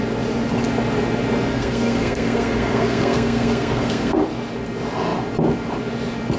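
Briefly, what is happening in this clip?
Bare hands squeezing and rubbing softened butter into sugar and flour in a glass bowl, making a soft squishing and rustling.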